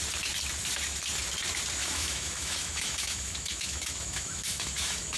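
Irregular sharp snaps and crackles of twigs and leaves as someone climbs among the branches of a mangosteen tree, the loudest snap near the end. A faint steady high tone runs underneath.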